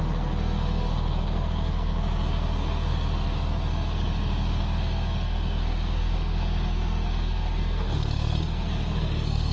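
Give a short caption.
John Deere 5050D tractor's three-cylinder diesel engine running steadily under load while driving a rotavator through wet mud.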